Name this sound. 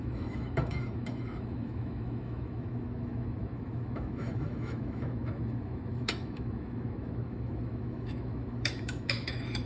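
dishes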